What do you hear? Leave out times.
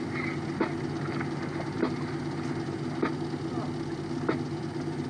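Lo-fi parade band under a steady low hum.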